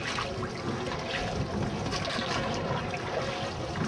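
Rowboat's wooden-handled oar dipping and pulling through river water, with several short splashes and drips over a steady rush of water and wind.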